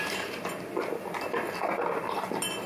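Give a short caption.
Golden retriever eating cereal from a bowl, with a metal spoon clinking against the bowl.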